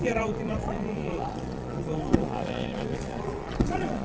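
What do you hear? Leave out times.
Several sharp thuds from taekwondo sparring, kicks landing and feet striking the mat, over voices in a sports hall and a steady low hum.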